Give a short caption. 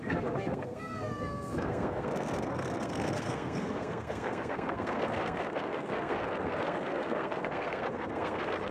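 Wind and water rushing past on a moving pontoon boat.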